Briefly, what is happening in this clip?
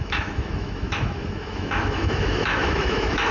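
Kobelco crawler excavator working.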